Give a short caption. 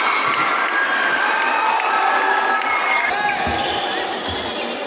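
Basketball game sounds: sneakers squeaking on the hardwood court in short sliding chirps, and a basketball bouncing, with voices shouting in the background.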